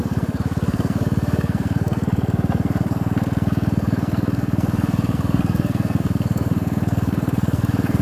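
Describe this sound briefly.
Small motorcycle engine running steadily while riding, with wind on the microphone.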